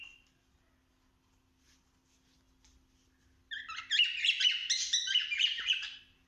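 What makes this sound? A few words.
cockatiel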